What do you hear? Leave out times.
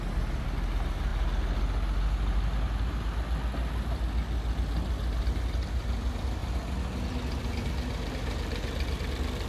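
Hino FG8J dump truck's diesel engine running as the truck moves off, a steady low rumble.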